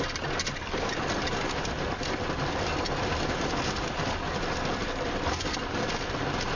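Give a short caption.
Chevy pickup with a Fisher plow blade driving and pushing heavy wet snow, heard from a camera mounted at the blade.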